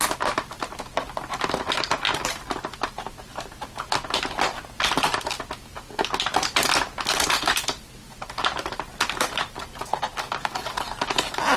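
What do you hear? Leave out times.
Cardboard and plastic action-figure packaging being handled: a run of irregular clicks, crinkles and scrapes as staples are pried out of a cardboard insert with small pliers and the taped flaps are pulled open.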